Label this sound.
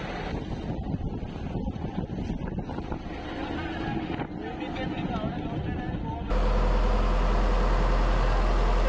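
boat engine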